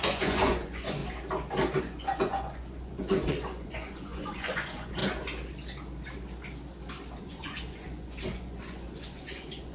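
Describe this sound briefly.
Water from a kitchen tap splashing unevenly in a sink.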